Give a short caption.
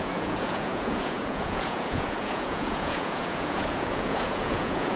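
Surf washing onto a sandy beach, with gusts of wind on the microphone. A faint babble of many people's voices runs underneath.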